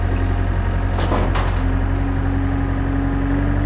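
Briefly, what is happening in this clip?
Diesel engine of a Weidemann 2070 compact loader running steadily as the machine drives off a trailer down its loading ramps.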